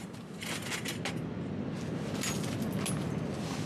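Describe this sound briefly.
Steady rush of strong wind and surf.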